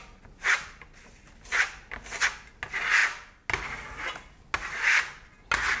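Steel Venetian plaster trowel scraping across a sample board in a series of short strokes, about one a second, as it spreads and smooths a thin coat of matte pearlescent decorative paint.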